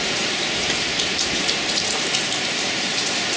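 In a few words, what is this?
dripping water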